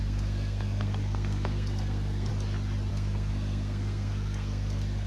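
Steady low electrical hum in the recording, with a few faint clicks scattered through it.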